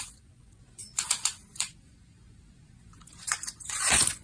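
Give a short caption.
Handling of a crocheted yarn strap: light clicks and rustles in scattered short bursts.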